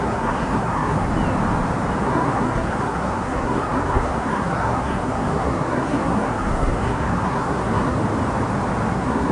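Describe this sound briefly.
Steady hum of distant road traffic.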